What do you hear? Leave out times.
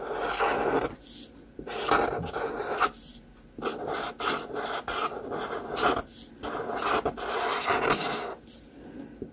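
Marker tip scratching across paper in short, irregular strokes with brief pauses between them, as cursive letters are written out by hand.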